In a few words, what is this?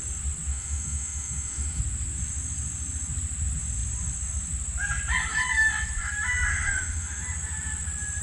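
rooster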